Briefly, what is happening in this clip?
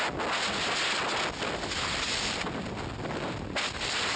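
Free-fall wind rushing and buffeting over a wrist-mounted camera's microphone: a loud, unbroken roar with a few brief dips.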